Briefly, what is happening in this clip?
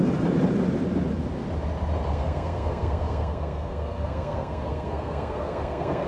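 Electric trains running on the rails.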